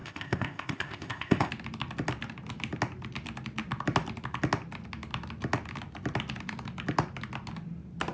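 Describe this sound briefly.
Fast, continuous typing on a Royal Kludge RK G68 65% mechanical keyboard with stock RK Brown tactile switches lubed with Krytox 205g0, PBT keycaps and a foam-filled, tape-modded case: a rapid, unbroken run of key strokes that pauses briefly a few times.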